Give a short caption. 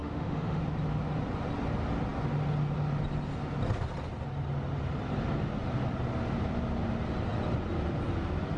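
Cabin sound of a 2012 Gillig low-floor hybrid bus under way: the Cummins ISL9 diesel and Voith DIWAhybrid drivetrain running with a loud steady rumble, the engine note shifting in pitch. A few short knocks and rattles stand out along the way.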